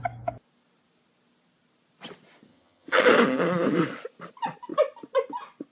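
A cat calls: a harsh, drawn-out cry lasting about a second, followed by a quick run of about six short calls.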